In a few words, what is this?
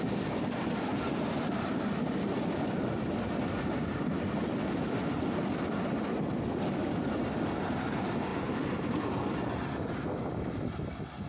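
passenger train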